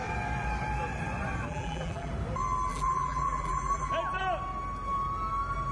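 A long, steady, high-pitched siren-like tone that starts about two and a half seconds in and holds to the end. Under it, several voices call out, as from a crowd at a quayside.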